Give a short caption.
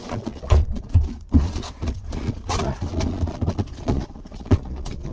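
Irregular knocks, clicks and rattles of hands handling parts around a car's centre console and shifter.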